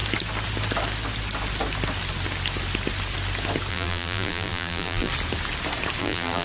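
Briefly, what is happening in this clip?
Steady rain falling, with many separate drops striking close by as small sharp ticks over the even hiss.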